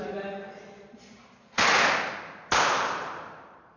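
Two balloons bursting about a second apart, each a sharp bang followed by a long echo off the bare concrete walls.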